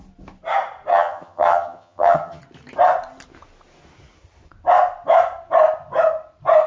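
A dog barking in two quick bouts of about five barks each, with a short pause between them.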